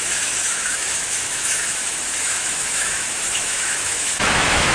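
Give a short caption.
Waterfall spilling down wet rock, with drops spattering onto the pool below: a steady hiss of falling water with fine scattered taps.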